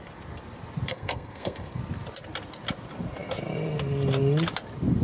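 Ratchet with a deep socket being worked on engine bolts: scattered, irregular sharp metallic clicks. A brief held voice sound comes about four seconds in, and a louder thump near the end.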